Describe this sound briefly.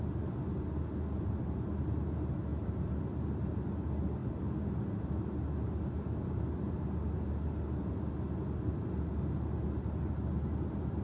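Steady cabin drone inside an Embraer E175 jet in flight: the hum of its two GE CF34 turbofans and rushing airflow, deep and even, with a faint steady whine above it.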